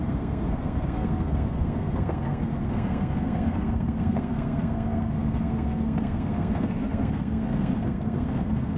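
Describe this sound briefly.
Volvo B10BLE single-deck bus on the move, heard from inside the passenger saloon: a steady diesel engine and drivetrain hum whose pitch drifts slowly as it drives, with light clicks and rattles from the interior.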